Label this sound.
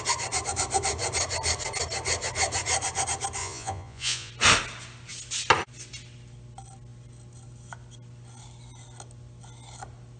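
file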